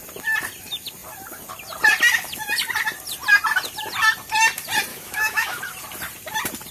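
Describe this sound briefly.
Poultry clucking in short, repeated calls throughout, with wing flaps and scuffling as an Ayam Cemani chicken and a turkey fight.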